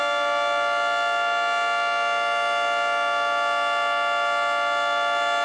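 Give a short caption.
Federal Signal 2T22 outdoor warning siren sounding its steady alert signal: a loud, held chord of tones that neither rises nor falls.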